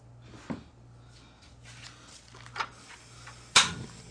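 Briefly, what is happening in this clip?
Spoon, bottles and dishes clinking and knocking against a metal pot and the tabletop.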